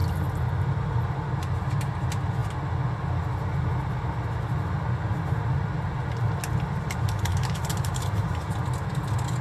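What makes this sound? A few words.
pouring water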